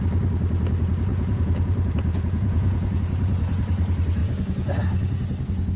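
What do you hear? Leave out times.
ATV engine running steadily at low speed, with an even pulsing throb.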